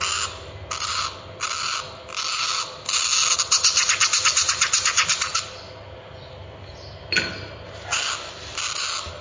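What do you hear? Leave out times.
A hand-reared parrot chick gives rapid, buzzing food-begging calls in short bursts while it is fed from a syringe.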